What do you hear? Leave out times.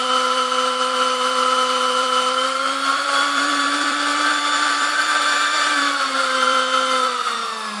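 Sunbeam Mixmaster Model 11 stand mixer motor running with a steady whine, its pitch stepping up speed by speed as the dial is turned, loudest at the top speeds.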